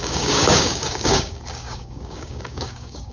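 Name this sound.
plastic bag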